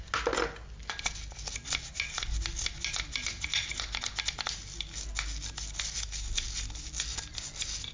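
Toothbrush scrubbing the inside of a Polini PWK 30 mm carburettor's metal float bowl: quick, scratchy strokes of bristles on metal, stopping about seven and a half seconds in. The scrubbing clears out the salt-like deposits that collect in the bowl.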